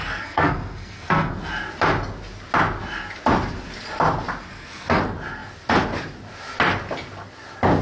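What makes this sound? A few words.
hammer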